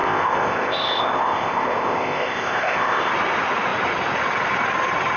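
Steady rushing noise with no clear rhythm or pitch, and a brief faint high chirp about half a second in.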